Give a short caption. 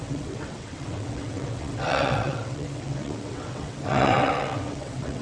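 A man breathing heavily while sitting in ice-cold bathwater.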